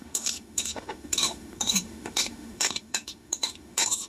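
A metal utensil clinking and scraping against a ceramic plate in quick, irregular taps, stirring freeze-dried food in water.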